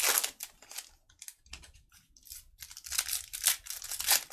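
Trading card pack wrappers being torn open and crinkled, with cards being handled: a run of irregular rustles and crackles, busier in the last couple of seconds.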